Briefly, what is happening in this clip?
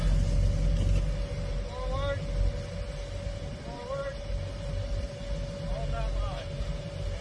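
Rock-crawler buggy's engine running at low revs as it crawls up a rock ledge, its deep rumble swelling and easing with the throttle, under a steady thin whine.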